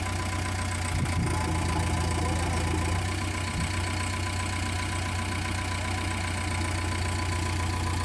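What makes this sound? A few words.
backhoe loader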